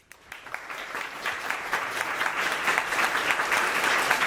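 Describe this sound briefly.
Audience applauding.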